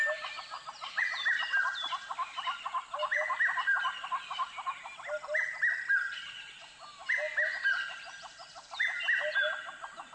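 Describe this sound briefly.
Repeated high chirping and twittering animal calls, short upswept notes mixed with fast trilling, running on and off throughout.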